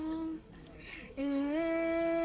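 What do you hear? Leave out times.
A woman's unaccompanied voice holding two long sung notes.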